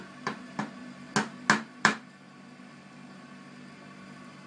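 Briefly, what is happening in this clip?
Small hammer tapping on a wooden beehive frame.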